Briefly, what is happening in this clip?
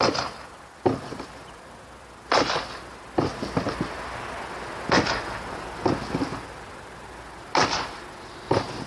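A longsword waster striking a tape-wrapped wooden pell.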